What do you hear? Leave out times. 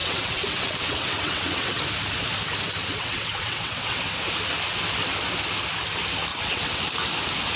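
Gentle sea waves lapping against shore rocks and a concrete edge: a steady soft wash of water, with a few faint clicks.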